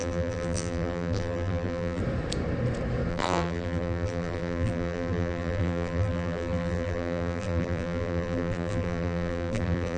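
Small metallic clicks of split-ring pliers and a split ring as a treble hook is worked onto a spoon lure, with one louder click about three and a half seconds in, over a steady low hum.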